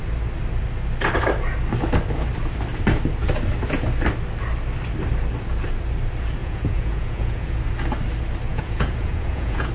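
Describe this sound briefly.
Scattered clicks, knocks and rustles of hands working at a cardboard trolley-jack box and handling a metal tool, over a steady low rumble.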